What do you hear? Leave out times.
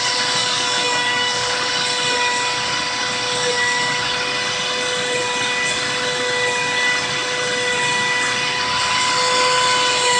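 Brushless spindle (Turnigy P2627L RC outrunner motor driving a Foredom flex-shaft handpiece) running as a steady high whine while its small bit cuts into a copper-clad circuit board.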